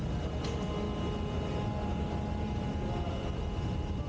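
Ship's steering gear room machinery running: a loud, steady low drone with a few steady whining tones over it, and a light click under a second in.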